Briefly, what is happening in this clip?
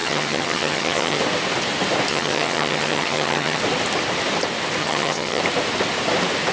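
Heavy rain pouring steadily, an even dense hiss of falling drops.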